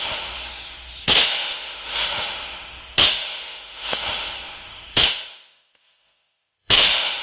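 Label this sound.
pistol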